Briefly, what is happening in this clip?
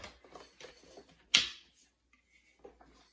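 A few light plastic clicks and knocks as the Shark Stratos stick vacuum is handled.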